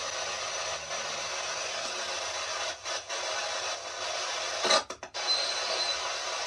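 Spirit box (radio-sweep ghost box) hissing steady static, with brief dropouts about two and a half seconds in and a sharp crackle about four and a half seconds in, followed by a few quick cutouts.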